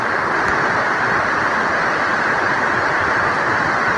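Steady rushing background noise with an even level and no distinct events.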